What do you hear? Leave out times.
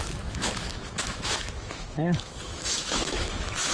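Footsteps crunching through a thick layer of dry oak leaves on a trail at a steady walking pace.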